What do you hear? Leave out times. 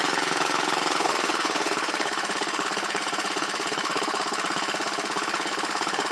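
Vintage Wheel Horse garden tractor's single-cylinder engine running with a fast, even beat.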